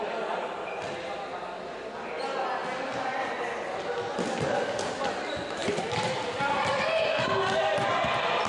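Quick footfalls and shoe stamps of a group running on a wooden sports-hall floor, many sharp knocks from about halfway through. Players' voices and shouting get louder about six and a half seconds in.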